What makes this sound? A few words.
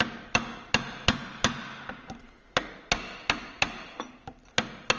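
hammer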